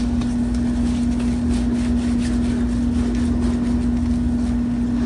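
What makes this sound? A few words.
dough handling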